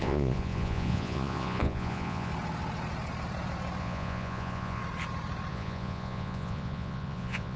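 Cummins turbo-diesel inline-six of a Dodge Ram 3500 idling steadily, with a steady high whine over the low engine hum. A single sharp knock sounds about one and a half seconds in.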